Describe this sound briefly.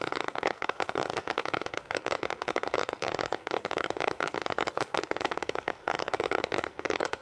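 A starmine fireworks barrage: many shells and ground mines bursting in rapid succession as a dense, continuous crackle.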